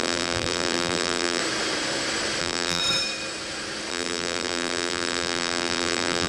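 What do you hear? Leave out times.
Hesketh steam winding engine, a 500 horsepower twin-cylinder winder built by Worsley Mesnes of Wigan, running with a steady rushing noise.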